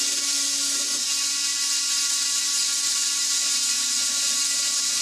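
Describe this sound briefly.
Dremel-type rotary tool running at high speed with a steady high whine as its small bit routes a groove in wood, driven by a scrap-built CNC. Underneath.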